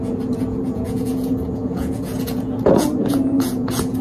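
Light scratching strokes of a nail polish brush drawn across long fingernails, over a steady low hum. A brief louder knock comes a little under three seconds in.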